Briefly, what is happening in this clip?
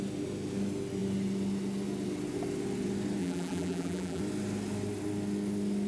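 An engine running steadily, a continuous hum whose loudness and pitch barely change.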